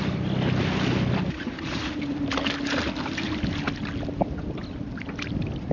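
A small outboard motor on an inflatable dinghy running steadily, then dropping away about one and a half seconds in as the boat slows. Wind on the microphone and water lapping against the hull follow, with a few small knocks and splashes as the anchor line is paid out.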